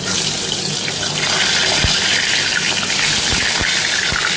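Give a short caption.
Potato chunks sizzling and crackling as they fry in hot oil in a wok.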